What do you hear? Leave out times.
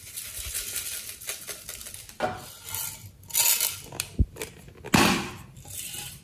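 Slime and its plastic containers being handled: caps and lids opened and slime pulled out and poured.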